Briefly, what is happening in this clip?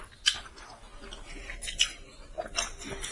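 Close-up chewing and biting of rice and boiled egg by two people eating by hand, with many soft clicks and smacks from mouths and from fingers mixing rice.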